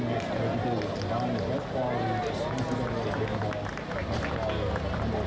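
Voices of people talking around an outdoor basketball court, with irregular knocks of basketballs bouncing on the hard court surface. A short high beep sounds just after the start.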